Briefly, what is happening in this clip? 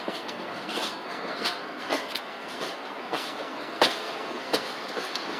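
Amtrak Amfleet passenger coaches rolling slowly past close by, a steady rumble of wheels on rail. The steel wheels click sharply and unevenly over rail joints and switches.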